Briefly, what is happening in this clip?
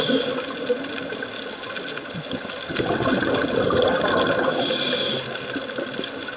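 Scuba diver breathing through a demand regulator underwater.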